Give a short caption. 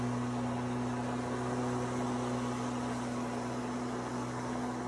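Swift 40V brushless cordless lawn mower running with a steady electric hum while cutting grass.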